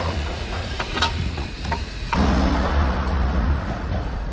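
Parts and tools being handled under a car during engine-mount removal: a few sharp metallic clicks and knocks over a steady low workshop hum.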